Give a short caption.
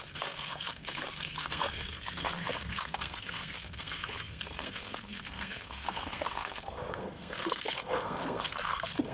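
Hands sloshing and squeezing crumbled gritty sand in a basin of water: splashes and trickles, with many small irregular crackles of the wet grit.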